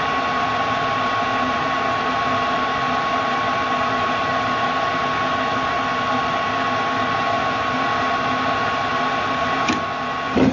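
Steady hiss of a propane torch flame on a gas furnace's surface igniter, over the high, even whine of the furnace's combustion air inducer motor. Near the end comes a sharp click and a brief louder rush, after which the hiss falls away: the gas beginning to flow, the cue to pull the torch off.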